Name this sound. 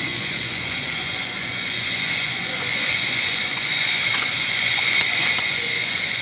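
hiss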